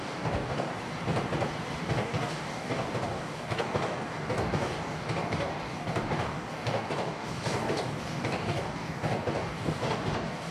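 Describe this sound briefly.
Tokaido Shinkansen N700 series (2000 subseries) train running past close by.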